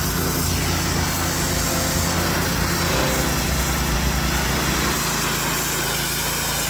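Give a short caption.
Small gasoline engine of a pressure washer running steadily under load, with the high hiss of the water jet on a concrete driveway.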